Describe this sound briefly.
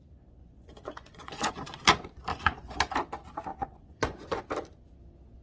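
Quick clicks, taps and light rustles of small decorations being handled and set into a little wooden tray.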